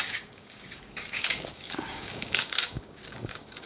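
Crisp fried buñuelos being broken into small pieces by hand: a run of irregular crackles and snaps.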